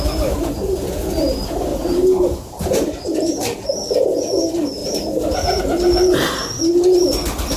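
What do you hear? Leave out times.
A flock of Alföldi-Körösi tumbler pigeons cooing continuously, many low coos overlapping in a rhythmic run.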